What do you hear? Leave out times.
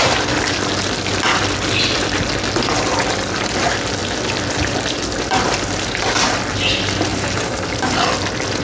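Chicken noodle soup simmering with a steady hiss in a pan as a wooden spatula stirs it, with scattered sharp knocks of the spatula against the pan.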